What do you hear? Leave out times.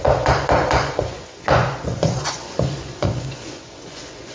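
Wooden spatula scraping and knocking against a black kadhai while a thick, crumbly mix of fig halwa and khoya is stirred and roasted. The strokes come in quick irregular runs.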